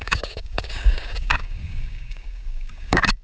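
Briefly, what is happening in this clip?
Water sloshing and splashing around a stand-up paddleboard, with wind rumbling on the microphone and scattered sharp knocks.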